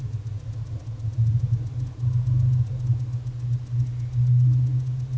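Low, steady rumble that swells twice, about halfway and again near the end, with a faint fast ticking over it.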